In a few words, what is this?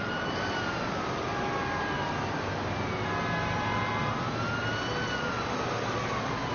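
siren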